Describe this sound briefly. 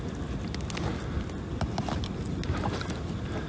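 Scattered soft clicks and taps as a small channel catfish is handled and filleted with a knife on a plastic cooler lid.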